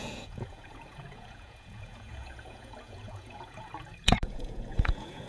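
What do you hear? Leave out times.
Underwater scuba ambience: bubbles from divers' regulators rise and gurgle.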